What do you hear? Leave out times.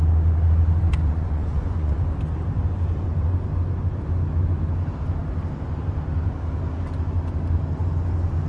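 Car engine and tyre noise heard from inside the cabin while driving.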